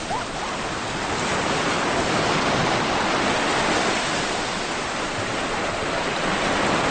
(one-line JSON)
{"title": "Ajaccio, France - Capo Di Feno 03", "date": "2022-07-28 21:00:00", "description": "Beach Sound\nCaptation : ZOOM H6", "latitude": "41.93", "longitude": "8.62", "timezone": "Europe/Paris"}